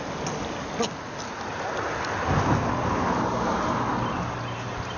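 Creek water rushing steadily over a shallow rocky riffle. A low vehicle rumble swells in about two and a half seconds in.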